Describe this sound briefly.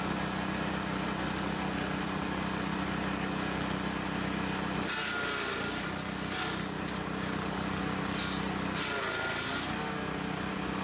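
Grass chopper driven by a small engine through a belt, running steadily, with several short bursts of shredding as leafy branches are fed into it; the engine's note dips under the load of the first two bursts.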